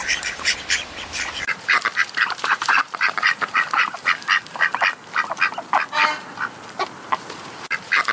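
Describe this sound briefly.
Ducks quacking in quick, overlapping runs of calls.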